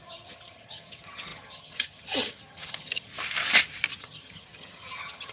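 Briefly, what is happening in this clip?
A steel screwdriver working against the old wheel bearing inside a motorcycle wheel hub to drive it out: scattered light metal clicks and scrapes.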